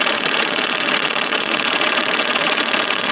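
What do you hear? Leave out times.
Home-movie film projector running with a steady mechanical whir.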